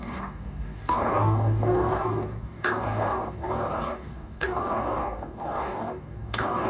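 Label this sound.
ladle scraping pan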